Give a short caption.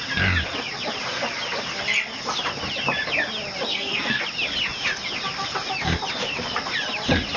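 Chickens clucking and chirping in many quick, high, falling calls, over a steady high insect drone, with a few low knocks now and then.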